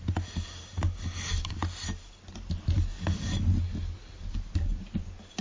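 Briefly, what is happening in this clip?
Cloth rustling and bumping right against the microphone as a black cat brushes past and against the camera.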